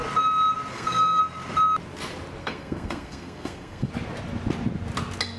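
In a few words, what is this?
reversing alarm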